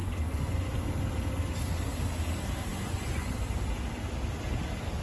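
A motor running with a steady low rumble while a car tyre is inflated from an air hose.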